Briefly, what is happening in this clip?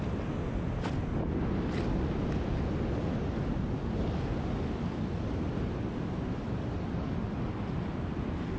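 Ocean surf breaking and washing up the beach in a steady rumble, with wind buffeting the microphone.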